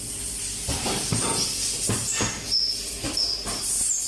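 A rubber centrifugal-casting mould and cast lead-tin fittings being handled: a series of separate knocks and clinks, with short high-pitched squeaks from about one and a half seconds in.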